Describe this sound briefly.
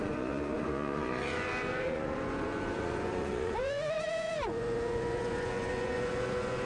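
Sport motorcycle engine running at a steady throttle while riding, its pitch drifting slowly up and down.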